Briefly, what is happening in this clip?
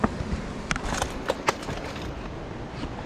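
Footsteps crunching and clicking irregularly on a rocky trail, over a low rumble of wind on the microphone.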